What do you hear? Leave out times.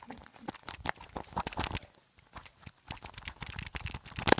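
Crackling, scraping rustle of bedding and fabric rubbing against a phone's microphone as the phone is handled, in two spells.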